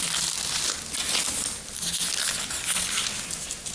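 Thin Bible pages being turned by hand: irregular soft paper rustles and flicks as two people leaf through to a passage.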